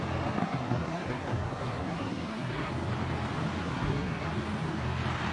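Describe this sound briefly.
Helicopter flying low overhead: a loud, steady rotor and engine noise with a deep throb.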